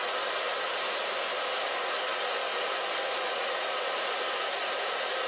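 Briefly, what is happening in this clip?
Hair dryer running steadily on high heat, drawing about 1500 watts.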